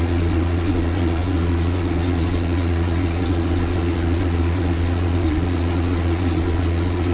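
An aquarium air pump hums steadily and evenly, with air bubbling up through the tank water.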